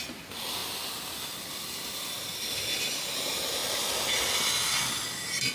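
A long kitchen knife slicing through a thick slab of high-density foam along a metal straightedge: a steady scratchy hiss lasting about five seconds, with a sharp click near the end.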